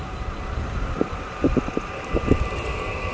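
Approaching Dutch passenger train: a low rumble and a rail hiss that grow steadily louder toward the end. A handful of short knocks come about a second and a half to two seconds in.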